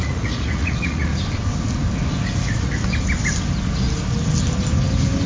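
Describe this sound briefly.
Outdoor ambience.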